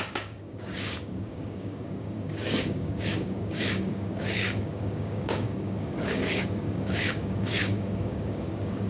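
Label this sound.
spatula scraping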